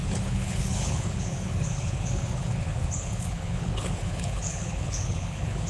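Outdoor ambience: a steady low rumble with short, high-pitched chirps repeating every half second to a second, and faint rustling as grass leaves are handled.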